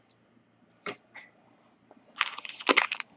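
Crinkling of a trading-card pack's wrapper as it is picked up and handled, a cluster of crackles starting a little over halfway through, after a couple of faint clicks.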